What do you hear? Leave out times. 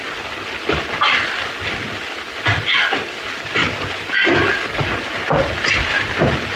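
Footsteps on wooden stairs and heavy panting breaths from a woman climbing with a laden wicker laundry basket.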